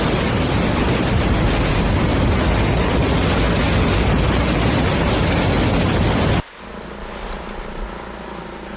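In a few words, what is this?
river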